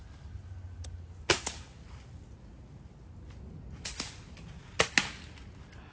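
Air rifle shots: three sharp cracks, near 1.5, 3.5 and 4.5 seconds in, each followed a fraction of a second later by a second crack, with lighter clicks between.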